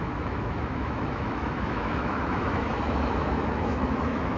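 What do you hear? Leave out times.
Steady city traffic noise at a bus stop, with a Foton eBus U12 electric city bus standing close by.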